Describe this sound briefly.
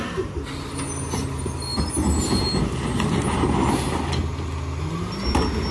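Peterbilt 348 rear-load garbage truck at work: its diesel engine throttles up and drops back several times as the EZ-Pack packer cycles, with scattered clanks and knocks of refuse and containers.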